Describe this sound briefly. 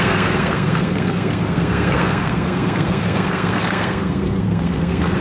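Small waves lapping on a rocky lakeshore, with wind.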